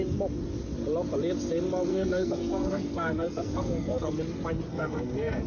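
A man talking steadily over a constant low hum.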